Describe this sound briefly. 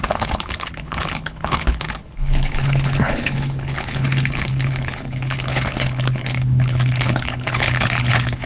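Plastic wrapping crinkling and rustling as a boxed unit is handled and unpacked from its foam and cardboard packaging.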